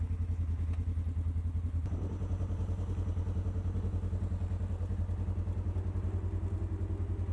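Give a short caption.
Polaris RZR side-by-side's engine running steadily while driving, with a steady whine.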